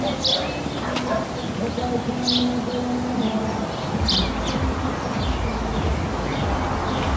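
A few faint, short, high bird chirps spaced a second or two apart, over near silence.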